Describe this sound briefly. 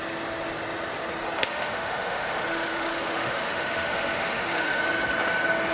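Jet airliner engines running, a steady rushing noise with a few humming tones, growing steadily louder.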